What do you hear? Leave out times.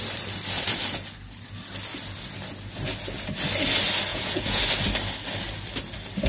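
Rustling and snuffling close to the microphone as a mother dog noses her newborn puppies on a blanket over straw, with a few faint puppy squeaks.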